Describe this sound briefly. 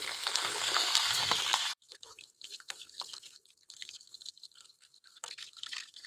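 Two whole fish deep-frying in a wok of hot oil, the oil sizzling and crackling.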